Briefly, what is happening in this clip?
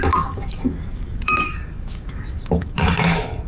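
Raw eggs being beaten with a wooden utensil in a ceramic bowl: quick, irregular clacks and scrapes of wood on the bowl with wet slapping of the egg.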